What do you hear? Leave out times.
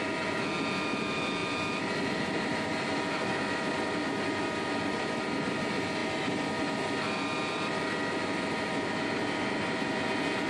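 Helicopter in flight, heard from inside the cabin: a steady drone of engine and rotor with several fixed high whines riding over it, holding level throughout.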